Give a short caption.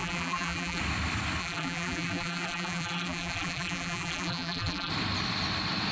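A bus running at low speed as it pulls into a bay.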